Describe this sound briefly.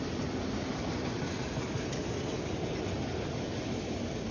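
Freight train of enclosed autorack cars rolling past, a steady noise of wheels running on the rails.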